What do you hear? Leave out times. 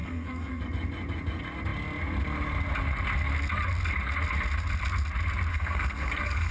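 Rallycross car driving hard on a loose dirt course, its engine running under load along with tyre and dirt noise. Heavy wind rumble covers a hood-mounted microphone.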